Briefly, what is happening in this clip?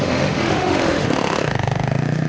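Dirt bike engine revving hard as the rider climbs a steep dirt trail and comes close.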